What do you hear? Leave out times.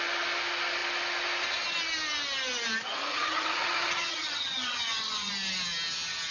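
Chicago Electric 3-inch electric cut-off tool's abrasive wheel cutting through tar-coated metal roofing material: a high motor whine over a harsh grinding hiss.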